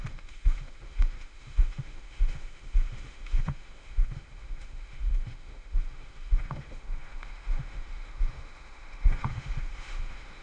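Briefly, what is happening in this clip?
Seawater sloshing and splashing against a camera held at the surface in breaking surf.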